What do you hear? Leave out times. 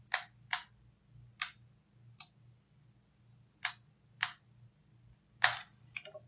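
Long acrylic nails tapping on a phone's touchscreen.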